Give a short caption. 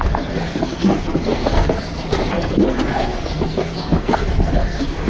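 Kayak paddle dipping into river water in irregular small splashes and drips, with wind rumbling low on the microphone.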